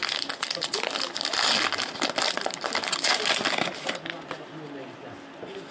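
Foil trading-card pack wrapper crinkling and crackling as hands open and handle it, a dense run of crinkles for about four seconds, loudest about two seconds in, then fading.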